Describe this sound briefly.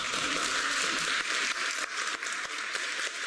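Audience applauding.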